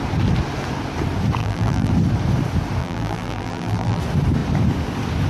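Wind rumbling and buffeting on a phone microphone, with irregular footsteps and small scuffs on a dirt trail.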